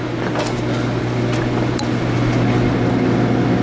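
Steady low machine hum with one sharp click about two seconds in.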